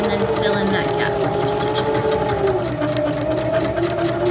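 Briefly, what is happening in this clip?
Electric domestic sewing machine stitching.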